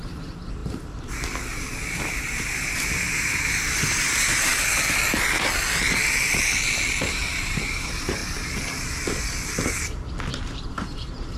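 Aerosol spray paint can spraying in one continuous hiss of about nine seconds, starting about half a second in and cutting off sharply, as a line is painted on the ground. Light footsteps are heard under it.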